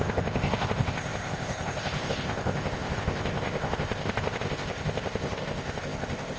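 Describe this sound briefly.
AH-64D Apache helicopter running, its rotor making a rapid, even beat over the high steady whine of its twin turboshaft engines.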